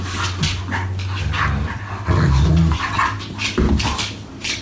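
A big yellow puppy and a small shaggy puppy play-fighting, growling low at each other, with one short, sharp louder sound near four seconds in.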